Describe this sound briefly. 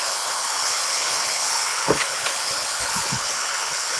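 Robot vacuum running steadily as it drives across a table top.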